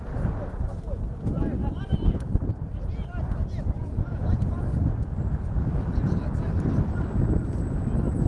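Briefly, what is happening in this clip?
Open-air football pitch ambience: indistinct voices of players and onlookers shouting, over a steady low rumble of wind on the microphone.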